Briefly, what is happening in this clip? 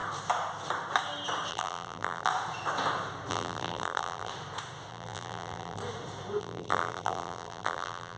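Table tennis rally.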